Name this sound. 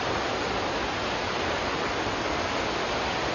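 waterfall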